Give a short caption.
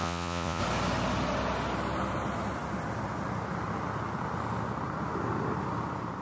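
Road traffic.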